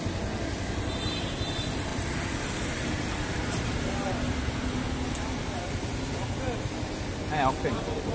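Steady low rumble of engine and road traffic noise, with faint voices in the background and a short voice near the end.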